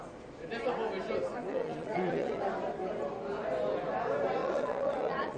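Indistinct chatter of several people talking over one another, with no single clear voice.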